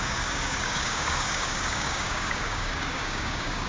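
Steady rush of road traffic on a busy city boulevard, cars passing in a continuous wash of noise.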